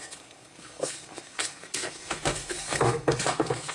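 Cardboard box and its packaging being handled and opened: a run of short crackles, taps and rustles that starts about a second in and grows busier toward the end.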